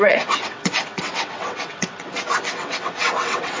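Stylus writing on a pen tablet: faint, irregular small ticks and scratchy rubs as a word is handwritten.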